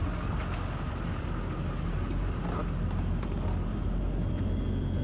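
2005 GMC C5500 dump truck's engine idling steadily, with its dump-body hydraulic pump switched on. A faint high steady whine joins in about four and a half seconds in.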